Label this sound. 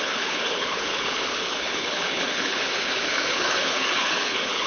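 hair dryer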